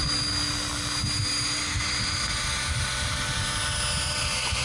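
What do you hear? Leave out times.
Mikado LOGO 500 3D electric RC helicopter flying, with a steady high motor and gear whine over the rotor sound. Its pitch sweeps slowly up and down as it manoeuvres.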